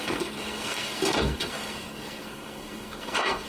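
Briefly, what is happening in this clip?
Frying pan and cookware clanking, with a cupboard door knocking, as a pan is taken out of a cabinet and set on a stovetop: a dozen or so separate sharp knocks spread through, over a steady low hum.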